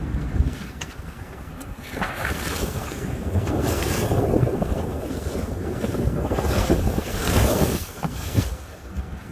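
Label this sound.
boat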